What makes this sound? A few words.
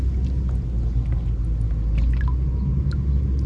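engine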